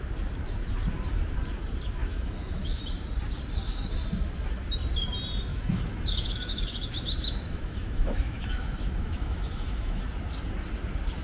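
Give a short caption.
Songbirds chirping and calling in short high phrases over a steady low background rumble.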